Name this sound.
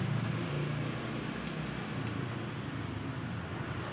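road traffic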